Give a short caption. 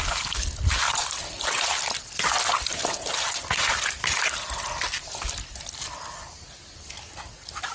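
Hands washing raw pig intestines in river water, with intermittent splashing and sloshing.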